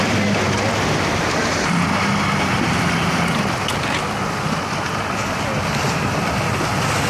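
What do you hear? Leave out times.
A RIB's outboard motor running at a steady note under heavy wind noise on the microphone and rushing water.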